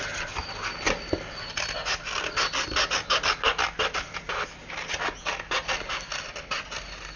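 Scissors cutting a shape out of acrylic paper: a faint run of short snips, a few each second.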